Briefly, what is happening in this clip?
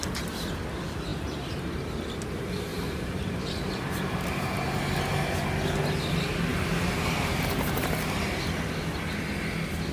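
Outdoor ambience: a steady low hum like distant traffic, with a few short clicks and no barking.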